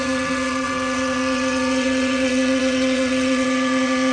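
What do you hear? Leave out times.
CNC router spindle running with a steady whine made of several held tones.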